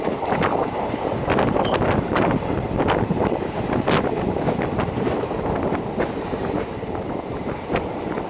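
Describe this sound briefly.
Indian Railways express coaches rushing past at speed close alongside, heard from the open doorway of another moving train. A loud, steady rush of wheels and air, with frequent sharp clicks and clatter from the wheels over the rails.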